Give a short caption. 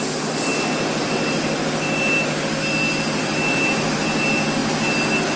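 Milnor continuous batch (tunnel) washer and its laundry-plant machinery running.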